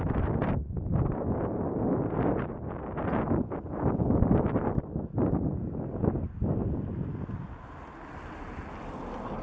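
Wind buffeting the microphone in irregular gusts, easing to a softer, steadier hiss about seven and a half seconds in.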